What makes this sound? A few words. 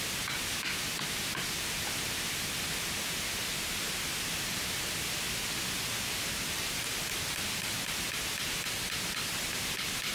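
strikes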